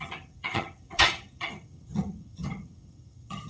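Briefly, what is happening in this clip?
Fingers tapping and knocking on the wooden spindles and seat of a bow-back Windsor chair, in irregular runs of light taps with short pauses.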